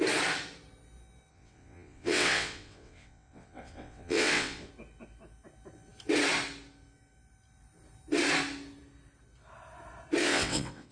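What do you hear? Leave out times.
Hammer blows driving a piston and connecting rod assembly out of a Pontiac 350 V8 block's cylinder bore.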